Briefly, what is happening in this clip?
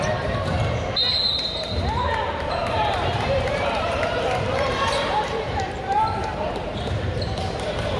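Basketball being dribbled and bouncing on a hardwood gym floor during a game, amid many overlapping voices of players and spectators calling out, echoing in the gym.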